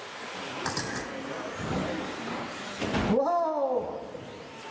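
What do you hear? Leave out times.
2WD electric RC buggies racing on an indoor track: a steady whirring hiss of motors and tyres.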